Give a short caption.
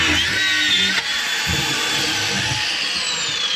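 Angle grinder cutting the flange of an old thru-hull, its pitch wavering under load.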